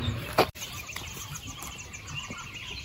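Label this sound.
birds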